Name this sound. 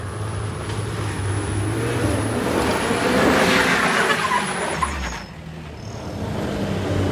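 diesel engine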